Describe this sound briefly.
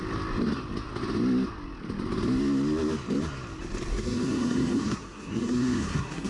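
Yamaha 250 two-stroke dirt bike engine revving up and down as it is ridden along a trail.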